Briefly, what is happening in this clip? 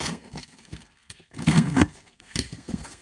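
Utility knife slicing through packing tape along a cardboard box seam, with tape tearing and cardboard scraping.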